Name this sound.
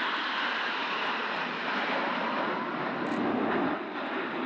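jet aircraft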